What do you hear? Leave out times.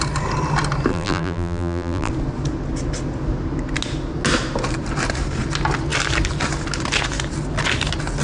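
Paper banknotes rustling and crackling as cash is handled in a wooden drawer and counted by hand, with scattered sharp clicks. A steady low hum runs underneath.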